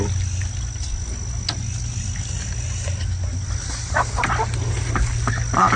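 Ducks and chickens calling softly while they forage: a few short calls a little before four and a half seconds in, then two louder ones about five and a half seconds in, over a steady low hum.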